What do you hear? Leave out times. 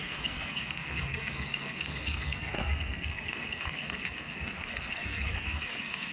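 Chorus of insects chirring: a steady, fast pulsing chirr with a thin, steady high-pitched whine above it, under faint low rumbles.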